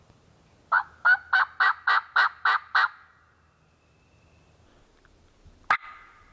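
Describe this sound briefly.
Hand-held turkey-hunting call blown by the hunter in three quick runs of about eight to ten harsh, evenly spaced notes, with a single sharp note between the runs.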